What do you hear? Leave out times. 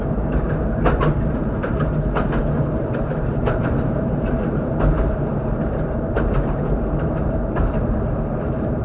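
Tatra KT4D tram running along the track, heard from the driver's cab.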